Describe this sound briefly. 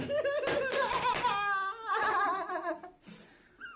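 Young men laughing.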